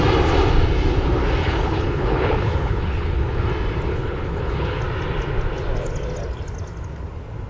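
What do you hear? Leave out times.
Twin rear-engined business jet taking off and climbing away at takeoff power.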